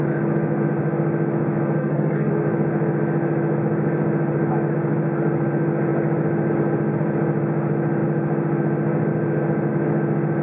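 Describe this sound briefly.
Steady cabin drone of an Airbus A320 on the ground with its engines at idle, heard from inside the cabin: an even rumble with a few held humming tones in it.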